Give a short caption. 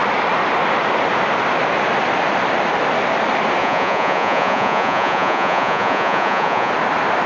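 Heavy rain falling steadily on foliage and wet ground: a loud, even hiss with no breaks.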